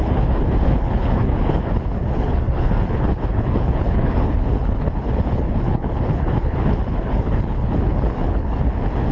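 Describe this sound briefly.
Steady rush of wind on the microphone and road noise from an open-top convertible cruising at highway speed, a deep, even roar with no changes.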